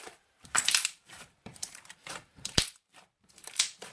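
Thick slime being squeezed and kneaded by hand, in irregular bursts of squelching and crackling, with one sharp click about two-thirds of the way in, typical of a trapped air pocket popping.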